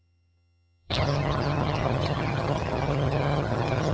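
Silent for about the first second, then outdoor marsh ambience comes in: many birds chirping and calling, with high ticking notes, over a steady low rumble.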